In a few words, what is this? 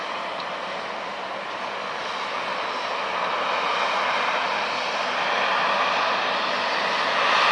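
jet engine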